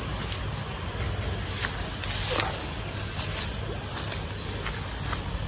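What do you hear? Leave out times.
Outdoor ambience: an insect's steady high trill over a low, even rumble.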